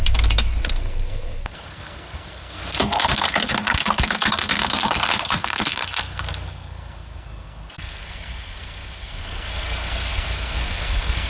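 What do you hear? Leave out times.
Car tyre rolling over and crushing objects in a run of short clips.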